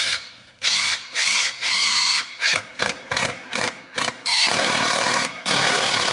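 Power drill driving screws through a wooden block into a ceiling: a series of trigger pulls, the motor whining up to speed on each. There are several quick short blips in the middle and two longer runs with a deeper tone near the end.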